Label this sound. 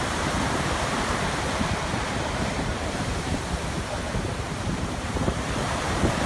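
ocean waves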